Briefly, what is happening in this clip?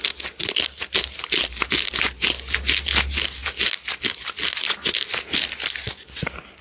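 Close-miked crunching and crackling as someone bites into and chews a brittle, flaky piece held to the mouth.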